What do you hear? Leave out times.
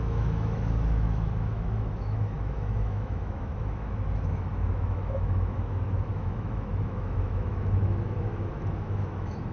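Steady low background rumble, with a few faint, short high chirps from budgerigars scattered through it.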